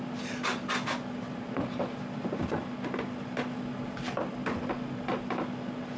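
Scattered light knocks and clicks, about ten in six seconds, of a wooden workpiece being turned over and set down on a CNC router table to fit it over the dowel pins. A faint steady hum runs underneath.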